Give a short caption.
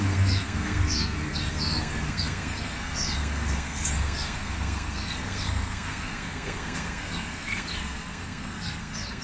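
Caged white-eye (mata putih) singing.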